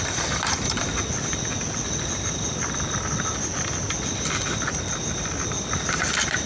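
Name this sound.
plastic toy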